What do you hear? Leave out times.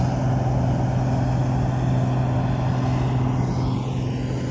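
Combine harvester at work harvesting corn.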